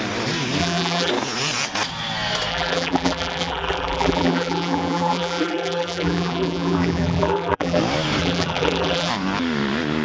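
Off-road motorcycle engines revving as dirt bikes climb past on a motocross track, the pitch repeatedly climbing and dropping with throttle and gear changes. More than one bike is running at once. The sound cuts off suddenly near the end.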